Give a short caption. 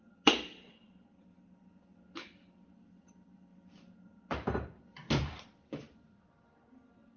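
Sharp metal knocks and clatter of tools and engine parts being handled during piston and connecting-rod installation.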